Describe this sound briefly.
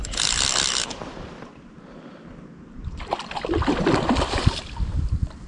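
Hooked rainbow trout splashing at the surface while being played on a fly rod, in two bursts.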